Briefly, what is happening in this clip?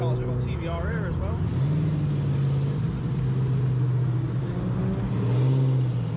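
Cars accelerating past one after another on a wet road. Their engine notes rise and fall in pitch as each one pulls away, over the hiss of tyres on wet tarmac.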